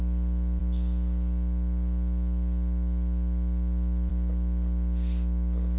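Steady electrical hum with a stack of evenly spaced overtones, strongest at the low end. A couple of faint soft noises come about one second and five seconds in.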